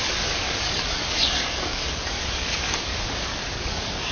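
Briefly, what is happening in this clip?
Nature ambience: a steady rushing noise like wind or running water, with scattered short bird chirps over it, two of them louder than the rest.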